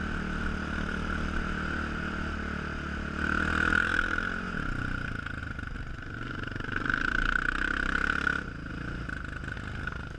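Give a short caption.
Sport ATV engine running under the rider while riding a sandy trail, the throttle opening and easing several times so the engine note surges and drops. A steady high whine runs under it throughout.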